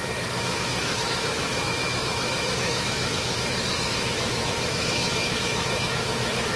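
SSR 442-class and GM10 diesel locomotives running as they approach, a steady engine rumble, with a level-crossing warning bell ringing as a steady high tone over it.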